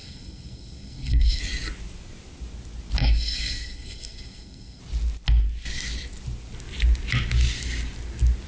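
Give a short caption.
Knife slicing a peeled banana on a wooden cutting board: soft, squishy cuts through the fruit and several sharp taps of the blade against the board.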